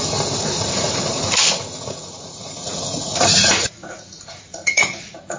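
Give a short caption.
A plastic sachet crinkling, being torn open, and its powder poured into a ceramic mug, with a few sharp clinks of a spoon against the mug.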